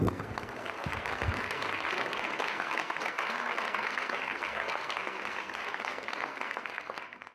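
Audience applauding, a dense patter of many hands clapping that swells about half a second in and cuts off abruptly near the end.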